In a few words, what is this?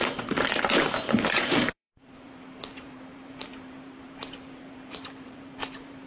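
slime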